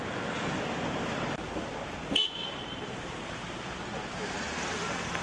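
Busy city street: steady traffic and crowd noise, with a brief, sharp high-pitched tone about two seconds in.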